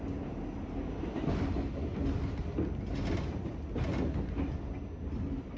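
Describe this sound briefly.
R46 subway car running on open track, heard from inside the car: a steady low rumble with the wheels clacking over rail joints.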